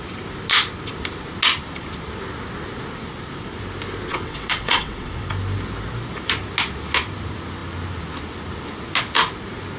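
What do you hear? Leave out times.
Aldi Workzone Titanium+ cordless drill being handled with scattered sharp clicks.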